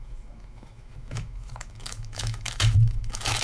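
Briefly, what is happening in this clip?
Foil trading-card pack wrapper crinkling and crackling as it is handled and torn.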